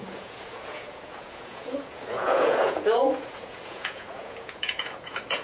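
Wooden Jenga blocks clicking and tapping as a block is nudged and slid out of the tower, with a quick run of small clicks near the end. A voice briefly murmurs about halfway through.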